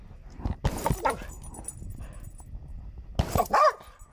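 Dog barking while playing in a hose's spray: a short bark about a second in, then two louder barks close together near the end.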